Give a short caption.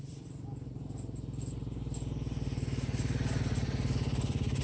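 A motorcycle passes on the road.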